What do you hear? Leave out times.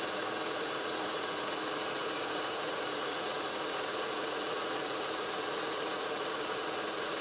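CNC-converted 9x20 benchtop metal lathe running a boring pass: a steady whine of the spindle and gearing with the boring bar cutting inside the part's bore.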